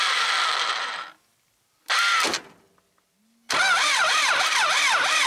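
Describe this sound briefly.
Cold start of a UTB 650 tractor's diesel engine: the starter motor cranks it in short bursts.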